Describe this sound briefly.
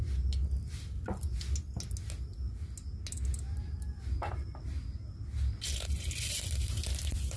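A few faint clicks and knocks.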